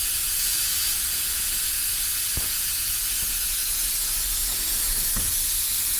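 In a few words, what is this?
hiss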